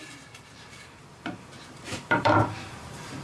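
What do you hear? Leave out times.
Wooden drawer boards being handled and knocked together while a drawer box is assembled: a handful of sharp wooden knocks and clatters.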